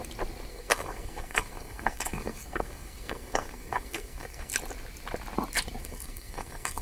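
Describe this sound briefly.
Close-miked chewing of soft fettuccine in tomato sauce, with many small irregular wet mouth clicks and smacks.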